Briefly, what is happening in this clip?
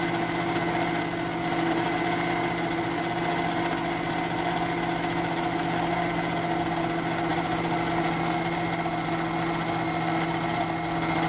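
Electric food processor motor running steadily, chopping eggs in its bowl.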